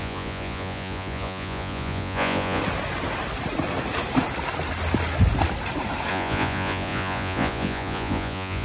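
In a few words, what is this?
creek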